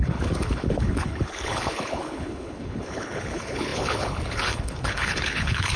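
Wind gusting on the microphone, loudest in the first second. Near the end, beach pebbles clatter and scrape as a slotted metal spoon digs through them.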